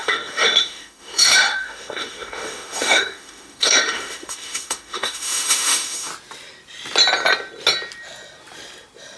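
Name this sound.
dumbbell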